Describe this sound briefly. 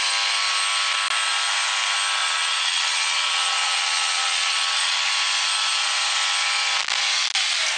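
Norwood LumberPro HD36 portable band sawmill running, its engine-driven band blade sawing lengthwise through a log.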